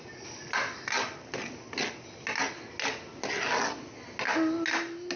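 Metal ladle scraping and knocking against a metal cooking pan, about ten irregular strokes, as it stirs a stew of vegetables and meat in broth. A steady humming tone comes in near the end.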